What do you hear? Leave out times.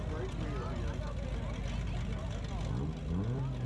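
Enduro stock cars' engines running around the track, a loud, dense rumble.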